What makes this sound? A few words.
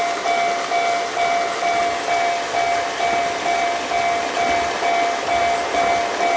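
crossing bell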